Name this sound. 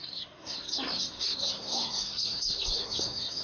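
chicken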